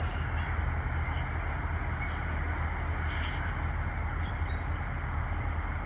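Diesel freight locomotive approaching slowly, its engine a steady low rumble under an even haze of noise. A few faint, short high chirps sound now and then.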